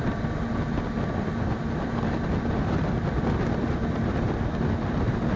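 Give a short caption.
Small motorboat under way: its engine runs steadily and wind buffets the microphone.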